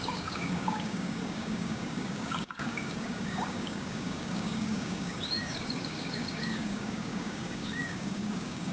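Garden ambience from a film soundtrack: water trickling steadily, with birds chirping and trilling now and then. The sound drops out for a split second about two and a half seconds in.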